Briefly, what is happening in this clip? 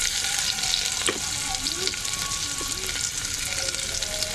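Finely chopped onion sizzling as it fries in a spoonful of hot oil in an open pressure cooker, being stirred.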